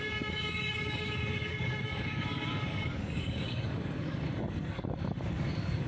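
A vehicle horn sounding one long steady blast of about three seconds, over the low running of an engine and street traffic.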